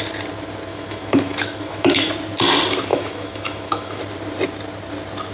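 Aluminium Coca-Cola can being handled, with a few light clicks and taps. About two seconds in comes a sharp crack and a short fizz as the pull tab opens it, then faint ticks of the tab and fingernails.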